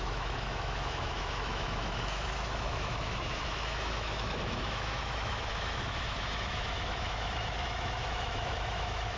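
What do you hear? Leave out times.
1962 Massey Ferguson 35's 2.5-litre three-cylinder diesel engine running steadily under load while pulling a two-furrow mounted plough, heard close to the engine.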